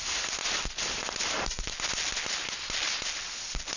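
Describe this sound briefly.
A crackling fuse cord, a small ground firework, burning.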